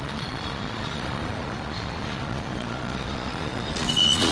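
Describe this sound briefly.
City street traffic running steadily.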